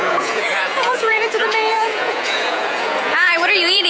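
Chatter of many voices in a busy restaurant dining room, with one voice rising in pitch near the end.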